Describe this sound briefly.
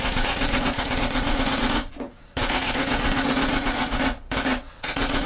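Hammer blows on a torch-heated steel part clamped in a bench vise: a fast, rattling run of taps in several bursts with short breaks, over the steady rush of a gas torch.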